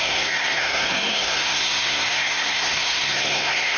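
Sheep bleating, with a clear bleat near the end, over the steady buzz of electric sheep-shearing clippers.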